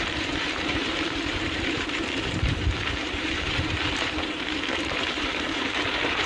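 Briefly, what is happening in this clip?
Two sled dogs pulling a dryland rig along a dirt-and-gravel trail: a steady gritty crunch of wheels and paws on the gravel, with a few dull thumps along the way.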